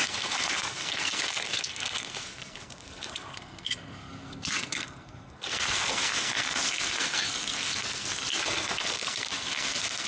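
Thin plastic rubbish bags crinkling and rustling as gloved hands rummage through them, with small toys rattling against each other. It goes quieter for a few seconds in the middle and picks up again about six seconds in.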